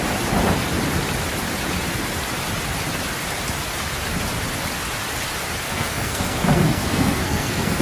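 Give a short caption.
Heavy, steady rain with rolling thunder.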